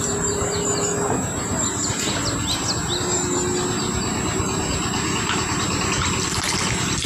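A hooked crucian carp thrashing at the water's surface: a few short splashes near the end, over a steady outdoor background.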